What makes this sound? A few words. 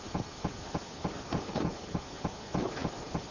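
keyboard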